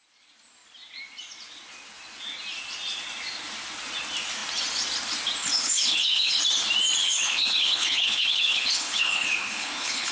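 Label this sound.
bird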